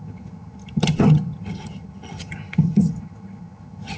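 A few knocks and light clatter from a 3D printer extruder head being handled and taken apart. The loudest knock comes about a second in and another near three seconds.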